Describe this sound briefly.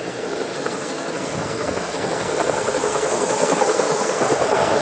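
Gauge 1 model steam locomotive and its long train of coaches running past, the wheels clattering over the track with a steam hiss.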